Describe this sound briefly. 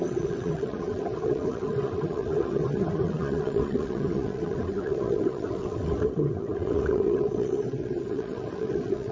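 Underwater noise heard through a diving camera.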